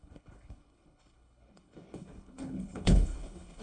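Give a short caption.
Footsteps and rustling as a handheld phone is carried through rooms.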